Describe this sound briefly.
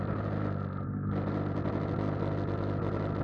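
GoPed GSR40 scooter's small two-stroke engine winding down in pitch as the scooter slows off the throttle.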